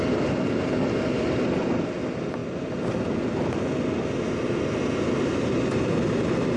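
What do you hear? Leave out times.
Semi truck diesel engine idling with a steady deep rumble and drone.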